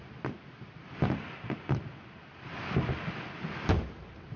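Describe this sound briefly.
Fireworks display: many aerial shell bursts in quick succession, bangs and booms overlapping one another, with spells of dense crackling.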